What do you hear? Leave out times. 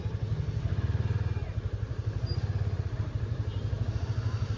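Motorcycle engine running steadily as the bike rolls along, its exhaust giving a fast, even beat throughout.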